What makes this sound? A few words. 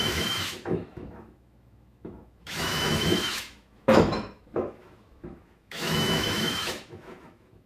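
cordless drill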